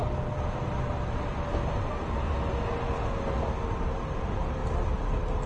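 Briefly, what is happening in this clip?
Enshu Railway 2000-series electric train running on the line, heard from inside the car.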